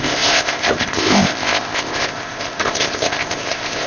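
Fabric microporous tape being peeled off its roll and wound around a finger dressing: a few short peeling pulls in the first second and a half, then quieter handling of the tape.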